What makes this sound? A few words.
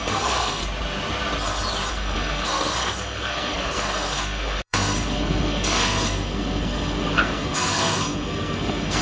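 power tool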